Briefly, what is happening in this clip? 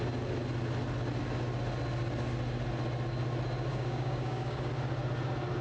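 Commuter train's locomotive engine running steadily with a low hum.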